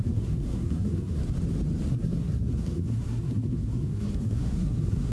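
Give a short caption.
A loud, steady, deep rumbling noise drone with no clear notes or beat: the dark ambient outro of a blackened death metal track.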